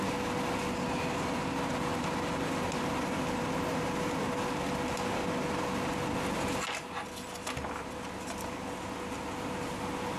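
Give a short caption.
A steady machine hum with a constant tone, with scattered small clicks and taps from 3D-printed plastic parts and a small screwdriver being worked together by hand.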